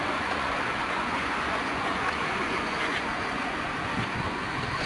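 Steady, dense din of a busy outdoor market: an even wash of noise with a traffic-like rumble and no clear single source.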